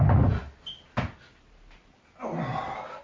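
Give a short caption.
Dull thuds on a wooden floor from dumbbells and feet during a dumbbell burpee.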